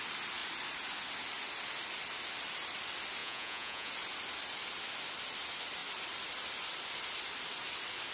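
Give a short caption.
Heavy rain falling steadily on trees and a wet concrete path: an even, unbroken hiss.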